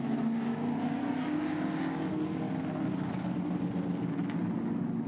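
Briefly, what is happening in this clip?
Historic racing touring cars, big sedans and small cars, passing one after another on a warm-up lap, with several engine notes overlapping and rising and falling in pitch as the cars accelerate and change gear.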